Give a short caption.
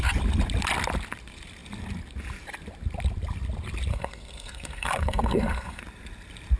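Sea water sloshing and gurgling around an action camera at the waterline in choppy sea.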